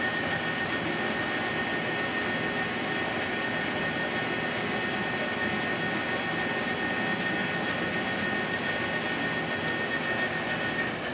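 Metal lathe running at speed with a steady whine while a parting tool cuts a small turned metal foot off the bar. The sound eases a little near the end as the cut finishes.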